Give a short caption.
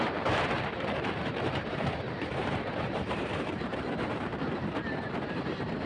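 Wind buffeting the microphone of a phone held out of a moving passenger train's window, over the steady rumble of the train running along the track.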